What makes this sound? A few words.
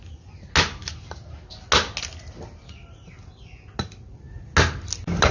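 wood chopping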